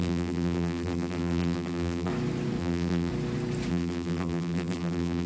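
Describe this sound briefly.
Steady rain falling, with scattered individual drops ticking over a steady low hum.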